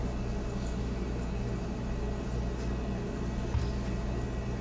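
Steady low hum of kitchen room noise, with a single sharp knock a little under four seconds in.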